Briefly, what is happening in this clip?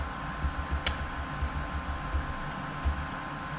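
Typing on a computer keyboard: irregular soft key taps.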